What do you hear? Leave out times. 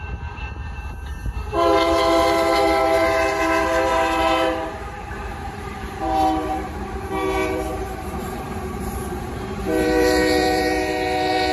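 Union Pacific GE ES44AC locomotive's multi-note air horn sounding for the grade crossing in a series of blasts, short ones mixed with two long ones, over the low rumble of the train rolling through.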